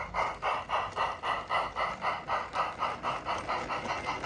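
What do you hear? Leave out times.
Sound unit of a battery-powered, radio-controlled 32mm gauge model of the Ffestiniog 0-4-0 steam locomotive 'Prince': a steady hiss.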